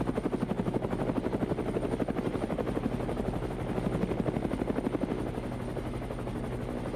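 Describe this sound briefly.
DJI Phantom Vision+ quadcopter's motors and propellers buzzing steadily and loudly, picked up by the drone's own camera.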